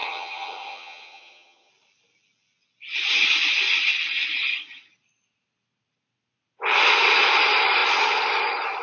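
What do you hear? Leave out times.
A man taking maximal deep breaths.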